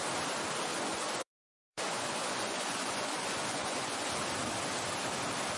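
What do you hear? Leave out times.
Heavy rain pouring down in a storm, a dense, steady hiss.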